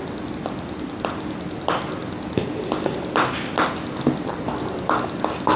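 Metal fork clinking and scraping against a small bowl while mashing banana: scattered light taps, coming faster near the end.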